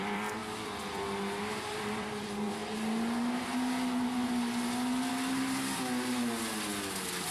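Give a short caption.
Honda Civic rally car's four-cylinder engine driven hard at high revs.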